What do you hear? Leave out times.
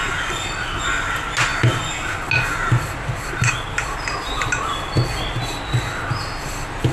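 Hand-rolling paratha dough on a floured countertop: soft pats, a wooden rolling pin working the dough, and scattered light clicks and clinks from the pin and bangles.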